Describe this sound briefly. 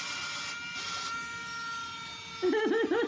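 Suction fan of a remote-control wall-climbing toy car running with a steady high whine over an airy rush.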